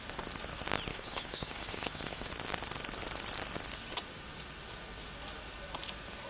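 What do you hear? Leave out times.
River warbler singing.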